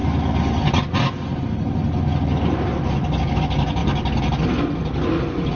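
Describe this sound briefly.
V8 muscle-car engine and exhaust running loudly at low cruising speed, the note rising and falling several times as it pulls away and eases off, with a few short knocks.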